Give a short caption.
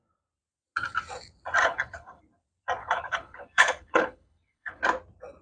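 Hand tools and small metal parts clinking and knocking in irregular bursts of sharp clicks, with short pauses between.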